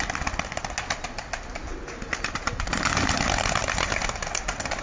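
Domestic pigeons taking off: a quick run of wing claps and flapping that grows into a louder flurry about three seconds in as several birds lift off together.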